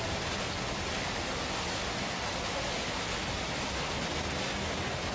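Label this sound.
hiss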